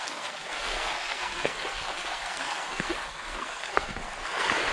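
Small lake waves lapping against a rocky shore: a steady watery rush with scattered small splashes.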